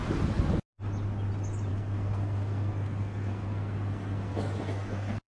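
Outdoor noise in short clips joined by abrupt cuts; the middle clip carries a steady low hum for about four seconds.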